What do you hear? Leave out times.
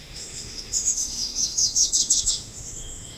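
Songbirds singing: scattered high chirps and short repeated calls, with a fast trill of high notes.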